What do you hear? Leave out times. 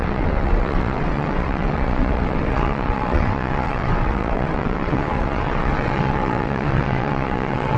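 Steady urban street ambience.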